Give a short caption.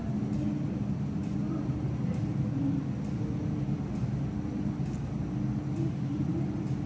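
MTR M-train electric metro train running into an underground station platform behind glass platform screen doors, a steady low rumble of wheels and motors.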